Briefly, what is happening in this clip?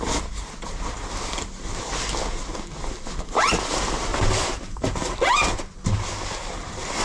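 Zippers on a ripstop fabric jacket being pulled open and shut again and again, many short zips, some rising in pitch, with fabric rustling between them.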